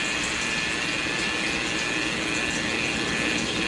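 Steady background hiss with faint, even high-pitched tones underneath, with no distinct sound event: room tone on the narration's microphone.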